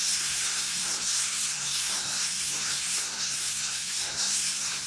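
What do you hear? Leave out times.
Spatula spreading Bostik contact adhesive across a panel.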